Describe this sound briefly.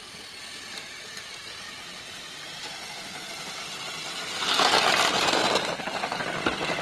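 Battery-powered Trackmaster toy train running on plastic track, its small motor whirring and the wheels rattling.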